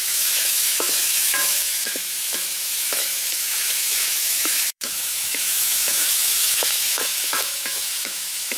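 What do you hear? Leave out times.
Chopped chicken sizzling as it is stir-fried in a large metal wok, with a wooden spatula scraping and clicking against the pan many times.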